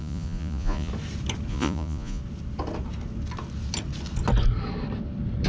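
Scattered clicks and knocks of a linear actuator and its metal mounting bracket being handled and fitted against a pickup truck's frame, with a heavier knock about four and a half seconds in.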